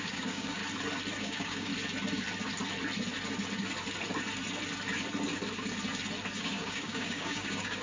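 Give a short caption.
Steady rush of running water, an even hiss without breaks or splashes.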